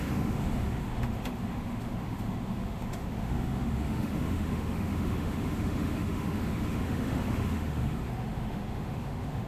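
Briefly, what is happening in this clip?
Car engine and tyre noise heard from inside the cabin while driving slowly.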